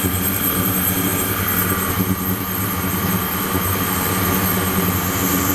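Ultrasonic cleaning tank running with its water circulating: a steady buzzing hum with a high hiss over it, from the ultrasonic transducers driving the stainless steel bath and the liquid circulation pump.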